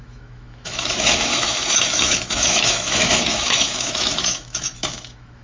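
Small metal charms rattling and clinking as they are shaken in a wooden bowl: a dense rattle of about three and a half seconds starting a little over half a second in, then a few separate clinks.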